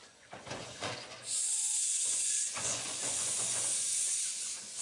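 Steam hissing from the cylinder drain cocks of a 2 ft gauge steam locomotive. The loud, steady hiss starts about one and a half seconds in, with a short break near three seconds. A few knocks come before it.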